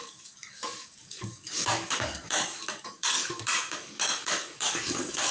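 Stainless steel plate clinking and scraping as rice is mixed and scooped on it by hand: a quick, irregular run of sharp clatters that starts about one and a half seconds in.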